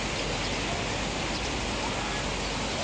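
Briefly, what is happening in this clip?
Steady hiss of light rain, with faint scattered ticks of drops.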